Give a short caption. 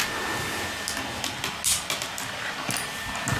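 Plastic K'nex connectors clicking as they are snapped onto K'nex rods by hand: a handful of sharp, irregular clicks with light handling of the plastic parts between them.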